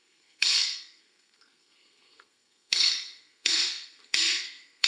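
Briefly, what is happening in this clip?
Hammer tapping on the steel yoke of an F-350 axle shaft, driving a new U-joint bearing cap into the yoke. About ten sharp metallic strikes with a short ring after each: six.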